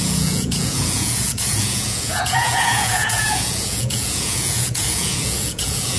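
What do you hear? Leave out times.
A paintbrush scrubbing old air-compressor parts in a metal tray of cleaning liquid, with sharp clicks of the metal parts knocking on the tray.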